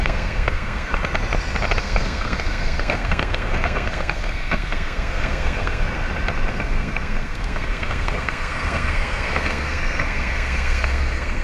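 Wind buffeting the microphone of a camera riding on a moving bicycle, over a steady road rumble, with frequent small clicks and rattles as the bike rolls over the road surface.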